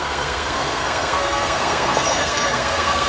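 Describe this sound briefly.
A bank of six PC cooling fans switched on together.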